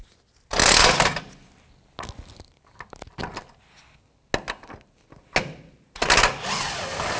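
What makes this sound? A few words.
impact gun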